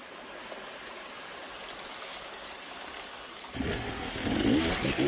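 A steady even rush like running water, then about three and a half seconds in dirt bike engines start revving hard, the pitch rising and falling with the throttle as the bikes climb the trail.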